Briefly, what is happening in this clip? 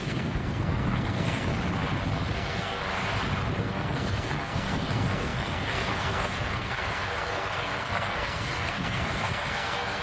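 Air ambulance helicopter running on the ground with its main and tail rotors turning: a steady engine drone and rotor noise with a thin, steady high turbine whine.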